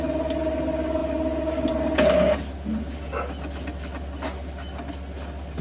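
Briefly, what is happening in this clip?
Epson L3250 EcoTank printer's mechanism running through its initial setup cycle: a steady whirring tone over a low hum.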